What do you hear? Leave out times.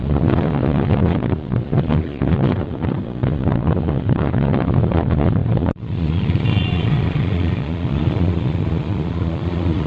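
A motorcycle engine running while riding in traffic, with heavy wind buffeting on the microphone.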